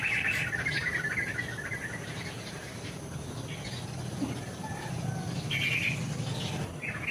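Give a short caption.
Birds chirping in short bursts.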